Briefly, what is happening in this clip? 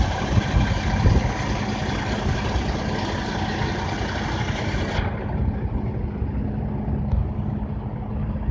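Semi-truck diesel engine idling steadily.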